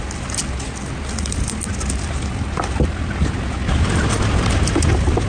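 Scattered light clicks and taps of hands working with succulent cuttings and their pots, with one sharper knock about three seconds in, over a low steady hum.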